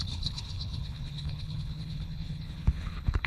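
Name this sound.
car engine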